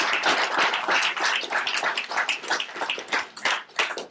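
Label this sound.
applause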